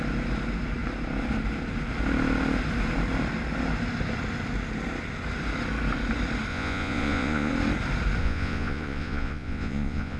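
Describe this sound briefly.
Dirt bike engine heard from the bike itself, running hard along a rough dirt track, its revs rising and falling as the rider works the throttle.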